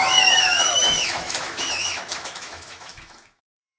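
The last notes of a rock duo's electric guitar and drums ring out with a high, wavering whistle-like tone on top, fading out to silence a little past halfway.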